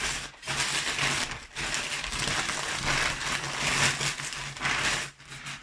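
Plastic mailing bag and bubble wrap crinkling and rustling as a parcel is torn open and its contents pulled out by hand, easing off near the end.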